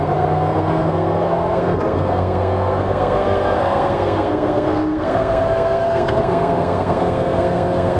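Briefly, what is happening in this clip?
Onboard sound of an SRF3 spec racer's four-cylinder engine under hard acceleration, its pitch climbing and dropping back at each upshift.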